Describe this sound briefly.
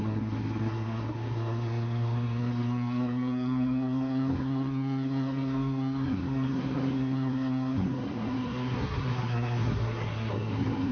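Tuk-tuk engine running under way, heard from the passenger seat. Its note holds steady for long stretches.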